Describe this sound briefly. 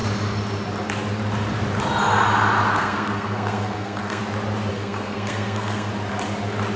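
Table tennis balls ticking off tables and bats in a large hall: scattered sharp clicks over a steady low hum.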